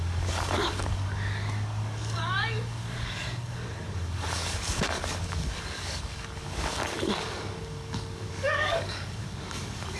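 A football smacking into a hand once, sharply, about halfway through, with a couple of softer knocks and brief distant voices.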